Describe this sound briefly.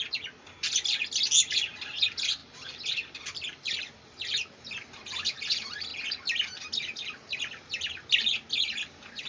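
Budgerigars chirping and chattering.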